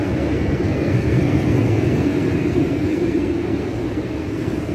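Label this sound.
freight train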